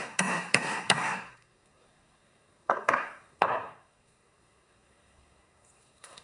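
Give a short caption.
Blows of a restored steel multitool hatchet-hammer on wood: a string of separate strikes.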